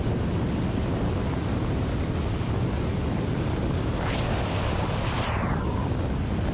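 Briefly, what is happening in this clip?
Harley-Davidson Sportster XL1200R's air-cooled V-twin running steadily at road speed, under heavy wind rush on the microphone.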